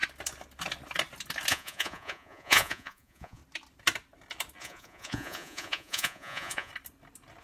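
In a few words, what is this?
plastic bag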